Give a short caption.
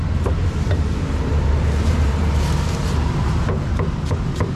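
Cleaver chopping pork on a chopping board.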